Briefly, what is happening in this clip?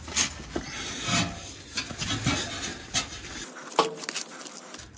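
Nylon tow strap being wrapped around a vehicle's control arm: the webbing rubs and scrapes against the metal in irregular scuffs, with a few light knocks.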